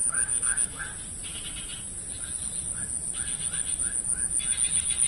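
Swamp insects trilling high and steadily with a fast pulse. Over this, a small animal repeats a short call about three times half a second in runs, with a few brief higher chirps between.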